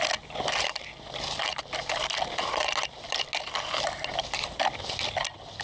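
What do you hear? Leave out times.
Tall meadow grass swishing and crackling against the camera as it is carried low through the grass, a dense run of irregular rustles with no steady rhythm.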